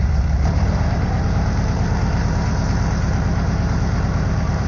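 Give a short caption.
1996 Chevy K1500's 6.5L turbo diesel idling cold through a straight-piped four-inch exhaust, with a steady diesel clatter.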